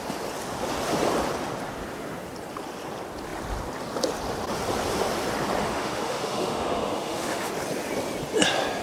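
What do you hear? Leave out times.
Ocean surf washing onto a sandy beach, swelling and easing as waves break.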